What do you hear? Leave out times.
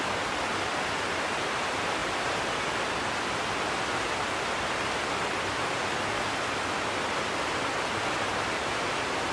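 Waterfall pouring and crashing in a steady, loud, even rush of water that never lets up.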